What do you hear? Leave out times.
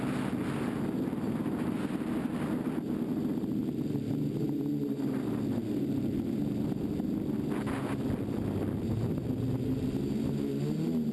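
Quadcopter's electric motors and propellers whining steadily, recorded by a camera mounted on the craft, the pitch shifting as the throttle changes. Rushes of wind noise come in a few times.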